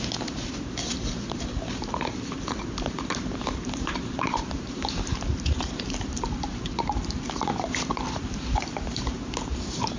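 Pit bull chewing a hard chew bone: irregular clicks and crunches of teeth gnawing on it.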